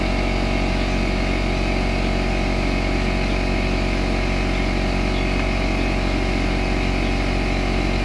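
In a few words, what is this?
machine hum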